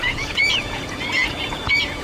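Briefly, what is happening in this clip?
A flock of birds calling in a busy chorus.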